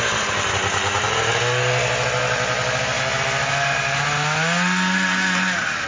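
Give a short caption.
Rotax 377cc twin-cylinder two-stroke snowmobile engine idling, with about five quick throttle blips that rev it up and let it drop back.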